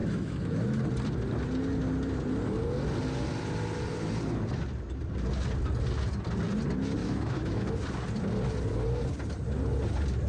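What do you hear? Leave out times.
Formula Offroad racing buggy's engine at full race pace, heard from a camera inside the open cockpit: loud, its pitch rising and falling over and over as the throttle is worked.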